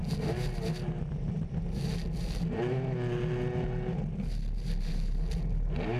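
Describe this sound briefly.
Stand-up jet ski engine opened to full throttle.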